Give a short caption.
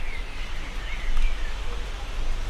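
Handheld butane blowtorch on a gas canister: several sharp igniter clicks.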